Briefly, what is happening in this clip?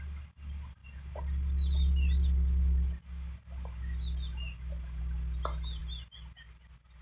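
Short high bird chirps scattered throughout over a steady hiss.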